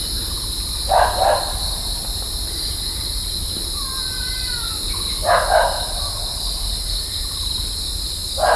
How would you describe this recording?
Cicadas, Dogs barking, Frogs, The sound of the Birds, Miaow, Sony PCM D50 + Soundman OKM II